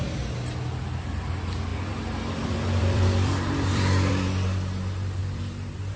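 Road traffic: a motor vehicle's low engine drone swells as it passes, loudest about two and a half to three and a half seconds in, then fades.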